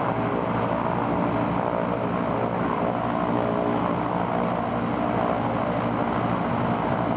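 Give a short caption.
Ilyushin Il-14's right-hand Shvetsov ASh-82T 14-cylinder radial engine and propeller running steadily on a ground run-up, a test run after the engine's oil cooler was replaced.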